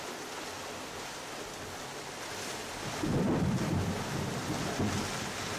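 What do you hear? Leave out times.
Thunderstorm: steady rain falling throughout.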